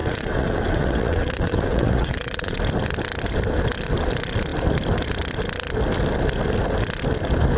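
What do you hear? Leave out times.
Seatpost-mounted camera rattling hard on a bicycle during a fast downhill run, over a steady loud rush of wind and tyre noise on asphalt.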